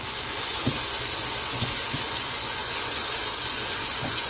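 Steady sizzle of salmon and courgette frying in oil and butter in a covered pan, with a few faint soft knocks.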